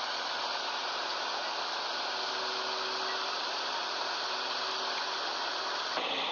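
Caterpillar hydraulic excavator's diesel engine running steadily under load as it lifts a heavy tracked machine on slings. A louder, rougher noise comes in near the end.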